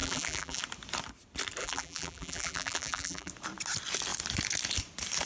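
Foil trading-card pack wrapper being torn open and crinkled by hand as the cards are slid out: a run of sharp, irregular crackling crinkles, with a brief pause about one and a half seconds in.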